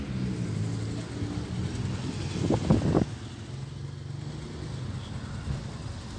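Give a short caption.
Car engine and road noise heard from inside the cabin while driving.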